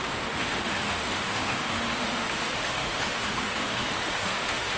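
Hornby Class 71 00 gauge model electric locomotive and its coaches rolling along the track: a steady faint hiss of wheels on rail with light, irregular ticks. The motor is near silent, and the coaches are heard more than the motor.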